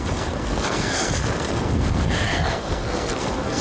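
Wind buffeting the microphone: a loud, steady low rumble that drowns out the other sounds.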